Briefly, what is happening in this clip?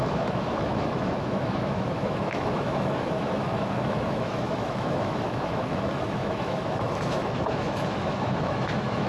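Steady rush of wind on the microphone mixed with road noise from a moving bike.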